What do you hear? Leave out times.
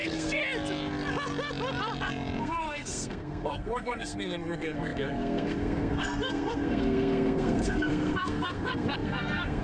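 Car engine accelerating, heard from inside a moving car's cabin.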